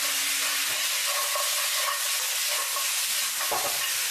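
Pig trotters and whole spices sizzling in a hot wok as they are stir-fried with a spatula, with a few sharp knocks of the spatula against the wok. The spices are being fried until fragrant.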